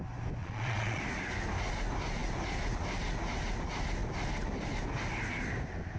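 LNER express passenger train passing at speed: a loud rush of wheel and air noise with a fast, rhythmic clatter of wheels over the rails. It eases off about five and a half seconds in as the train clears.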